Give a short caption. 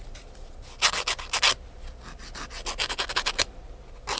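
Fingernail being filed by hand with a nail file: quick back-and-forth rasping strokes in short runs with brief pauses between.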